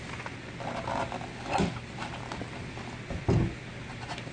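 A few faint, short knocks and clicks of a utility knife blade being pressed through a strip of rubber bandsaw-tire material onto a wooden board, the sharpest click about two seconds in and a duller knock about three and a half seconds in.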